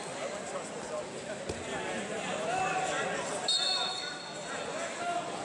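Indistinct voices of coaches and spectators shouting and talking, echoing in a large sports hall. A single thud comes about one and a half seconds in, and a brief high squeak about three and a half seconds in is the loudest moment.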